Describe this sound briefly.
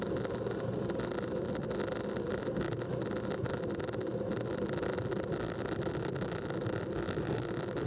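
Steady rushing wind on a bicycle-mounted action camera's microphone at racing speed, mixed with the hum of road-bike tyres on asphalt, with a few light clicks.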